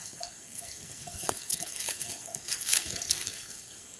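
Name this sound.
rustling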